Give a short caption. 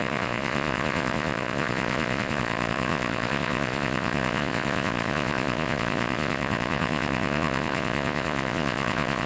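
John Deere 620 two-cylinder tractor engine running steadily under load as the tractor pulls down the track.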